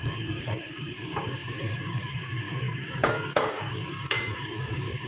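Wooden spatula stirring and tossing shredded cabbage and carrots in a granite-coated wok over a steady frying sizzle, with a few sharp knocks of the spatula against the pan in the second half.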